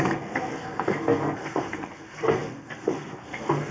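Sewer inspection camera's push cable being fed quickly down a drain line, with scattered irregular knocks and rattles over a low hiss.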